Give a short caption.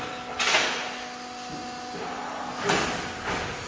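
Automatic hydraulic fly ash brick press plant running.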